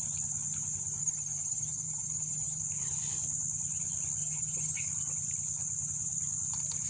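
Steady high-pitched insect chorus, with a short slurp of noodles about two and a half seconds in.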